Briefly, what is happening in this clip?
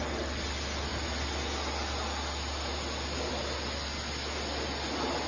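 Pressure washer spraying wooden deck boards: a steady hiss of the water jet on the wood over a low, constant machine hum.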